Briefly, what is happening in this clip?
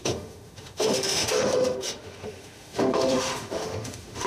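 The exhaust manifold of a 2002 Ford E-350's 5.4 V8 is worked free past the exhaust pipe.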